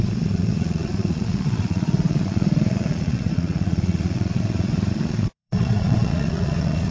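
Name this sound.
engine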